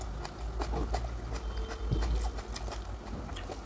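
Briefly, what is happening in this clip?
Close-up chewing and eating of curry and rice, with soft wet mouth clicks scattered throughout.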